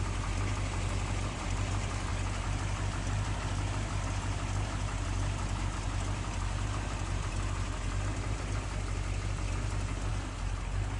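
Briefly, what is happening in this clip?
1969 Corvette's numbers-matching 350 cu in, 350 hp small-block V8 idling steadily.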